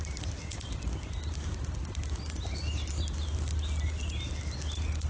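Wood fire crackling, with scattered sharp pops, the loudest a little under a second in and another near the end. Faint bird chirps in the background.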